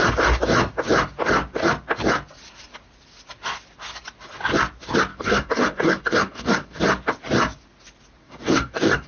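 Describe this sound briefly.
Small violin-maker's finger plane shaving the spruce top of an old violin: quick short strokes, each a dry scraping hiss as the blade lifts a thin curl. The strokes come in runs with short pauses between them.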